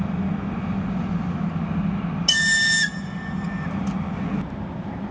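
One short, shrill whistle blast a little past halfway, lasting about half a second with a fainter tail, over a steady low hum.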